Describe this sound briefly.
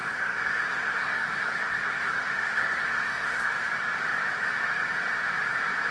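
A steady, even hiss.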